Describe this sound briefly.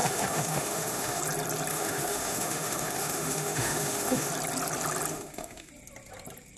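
Kitchen tap running into a stainless steel sink and plastic tub, a steady splashing hiss.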